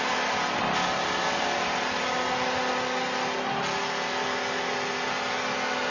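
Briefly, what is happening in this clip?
Arena goal horn sounding one long steady chord over a cheering hockey crowd after a goal.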